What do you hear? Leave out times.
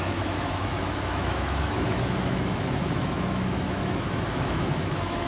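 Pallet-free concrete block making machine line running: steady, loud machine noise.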